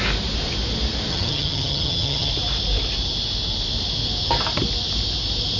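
Steady, high-pitched chirring of insects in a continuous chorus, over a low steady rumble.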